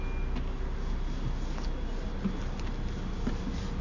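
Steady low rumble of a coach's engine, heard from inside the passenger cabin, with a few faint clicks.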